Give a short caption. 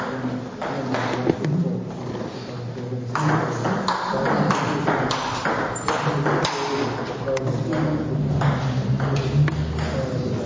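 Table tennis rally: the ball clicks off the paddles and bounces on the table again and again in an irregular stream of sharp ticks, with voices talking in the background.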